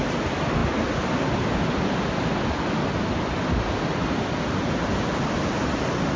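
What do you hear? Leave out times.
Ocean surf rushing steadily onto the beach, with wind buffeting the phone's microphone.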